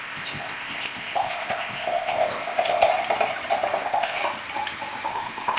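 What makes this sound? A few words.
pouring liquid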